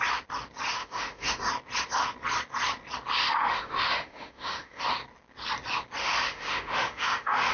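Whiteboard duster rubbing marker writing off a whiteboard in quick back-and-forth strokes, about three a second, faint and scratchy.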